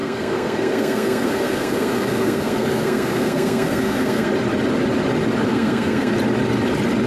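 Water poured from a bowl into a hot wok of stir-fried vegetables, with a high hiss for a few seconds starting about half a second in. A steady machine hum runs underneath.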